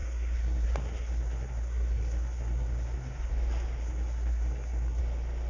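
A steady low mechanical hum, with a couple of faint clicks about a second and a half and about three and a half seconds in.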